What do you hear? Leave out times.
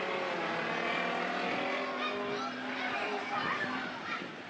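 Two V8-class race cars, a VW Passat and a Civic hatchback, launching together from a standing start and racing at full throttle.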